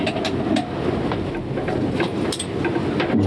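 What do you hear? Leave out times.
Metal clinks and knocks.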